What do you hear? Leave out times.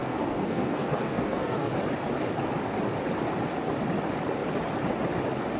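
Mountain stream rushing over rocks in small cascades, a steady, unbroken splashing of water.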